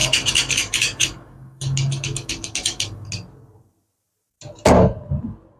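Steel mortise lock being handled, its loose metal parts clicking rapidly in two runs of a second or so each, about eight clicks a second. A single loud knock comes about five seconds in, as the lock is set down on a hard surface.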